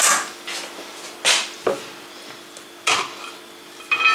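Crockery and kitchenware clattering: a handful of sharp knocks and clinks, about five in all, the loudest with a short ring near the end.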